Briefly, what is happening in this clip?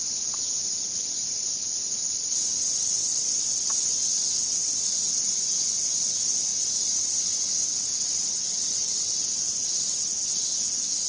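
Chorus of summer cicadas: a steady high-pitched hissing drone.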